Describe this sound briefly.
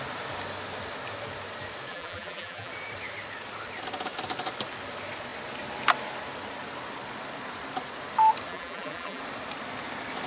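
Steady high-pitched drone of an insect chorus.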